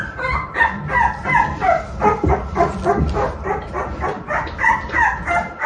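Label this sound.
puppy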